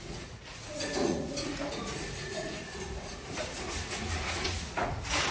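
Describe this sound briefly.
Paint roller on a long pole being rolled over a wall with wet paint, with irregular clicks and knocks from the roller and handle.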